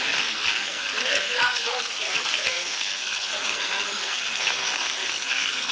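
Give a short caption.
Motorized plastic toy train running along plastic track, heard from a camera riding on the train.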